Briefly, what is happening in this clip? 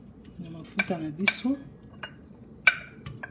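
A wooden spatula tapping and scraping against a ceramic plate and the rim of a stainless steel pot as sliced onions are pushed into the pot.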